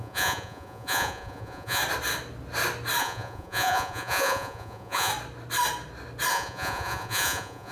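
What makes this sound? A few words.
gasping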